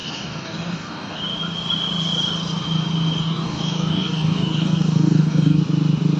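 Road traffic with motor vehicle engines running close by, growing louder from about two seconds in, with a thin high tone coming and going above it.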